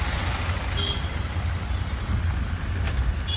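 Road traffic noise: a steady low rumble with hiss from vehicles moving on a highway, with two brief high chirps in the first half.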